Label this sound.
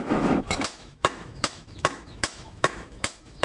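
forging hammer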